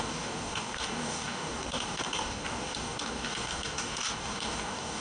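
Computer keyboard keys clicking as a line of code is typed slowly with one hand, in irregular single keystrokes with a quick run of several about two seconds in.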